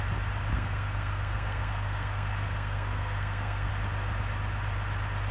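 Diesel engine of a semi-truck idling with a steady low rumble.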